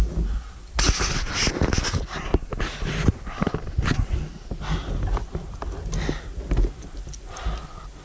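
A climber's heavy, labored breathing from hard exertion at about 6000 m altitude under a heavy pack, with frequent short clicks and knocks of hands and climbing hardware against the rock.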